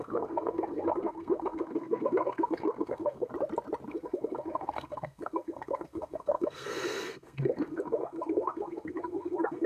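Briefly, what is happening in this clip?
Air blown through a drinking straw into a glass of milk, a fast continuous bubbling gurgle.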